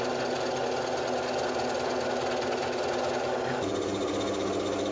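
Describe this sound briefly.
Scattered clicks and knocks of hands setting up work at a metal lathe.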